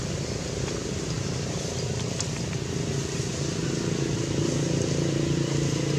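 Steady low hum of a running motor, growing a little louder in the second half.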